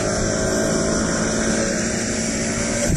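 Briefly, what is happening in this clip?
A distant motor drones steadily with an even, layered hum that slowly rises in pitch. A constant high chirring of crickets runs underneath, with a few faint clicks.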